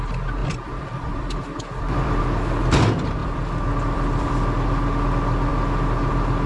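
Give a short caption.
Farm tractor engine running steadily, heard from the cab.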